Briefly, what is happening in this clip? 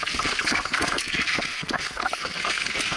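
Scott Aspect 35 mountain bike ridden fast down a dirt singletrack: knobby tyres crunching and skittering over dirt, roots and loose stones, with the bike rattling over the bumps.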